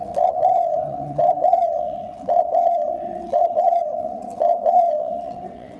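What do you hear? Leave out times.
Spotted dove cooing.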